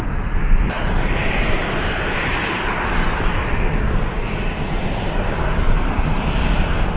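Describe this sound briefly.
Boeing 737 jet engines running as the airliner taxis on the runway, a steady rushing whine.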